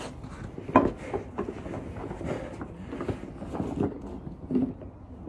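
A person breathing hard during exercise, with short grunts of effort. A loud grunt falling sharply in pitch comes right at the start, another about half a second in, and lighter breaths follow irregularly.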